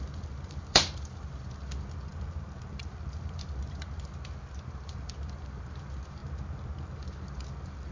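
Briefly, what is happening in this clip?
Wood campfire crackling steadily with many small ticks, over a low steady rumble.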